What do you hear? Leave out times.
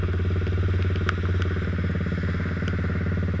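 Motorcycle engine idling steadily.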